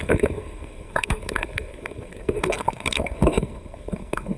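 Sea water heard through a camera held just under the surface: muffled sloshing and gurgling with irregular knocks and clicks against the camera, the loudest about three and a half seconds in.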